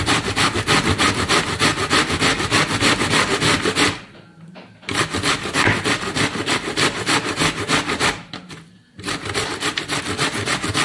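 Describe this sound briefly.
Zucchini grated on a stainless steel box grater.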